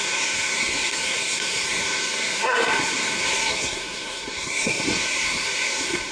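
A vehicle horn toots once, briefly and loudly, about two and a half seconds in, over a steady background hiss. A few light knocks follow a couple of seconds later.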